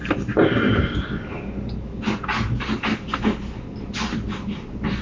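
A cat scratching litter sand in its litter box: runs of short, quick scratching strokes, with a single knock about half a second in. The cat is digging without passing stool, which worries the owner because it has not pooped since yesterday.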